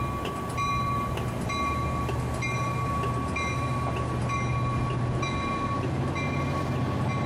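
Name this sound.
passenger train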